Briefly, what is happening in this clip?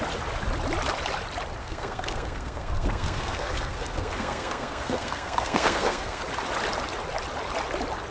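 Boat-ride water ambience.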